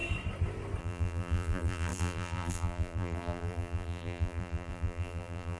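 Small engine of a sugarcane juice crusher running steadily, with an even low pulsing of about eight to nine beats a second. Two brief sharp clinks come about one and a half seconds in.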